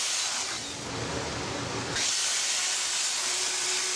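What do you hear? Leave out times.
Festool OF 1400 plunge router running with its dust extraction, routing short slots into a wooden board.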